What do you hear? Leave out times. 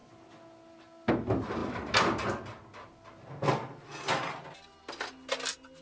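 Hand saws being lifted off a bench and hung on pegboard hooks: a series of knocks and clatters of saw blades and handles. Some knocks leave the steel blades ringing briefly.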